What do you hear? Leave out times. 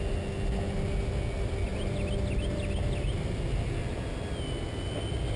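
Wind rumbling on the microphone, with the faint whine of a distant radio-controlled model plane's motor.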